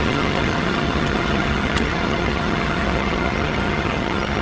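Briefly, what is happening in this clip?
Transport for Wales Class 175 diesel multiple unit running past close by, a steady loud rumble of engines and wheels.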